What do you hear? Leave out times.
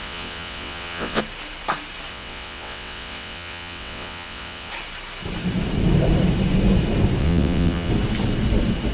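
Crickets chirping in a steady, evenly pulsed high trill.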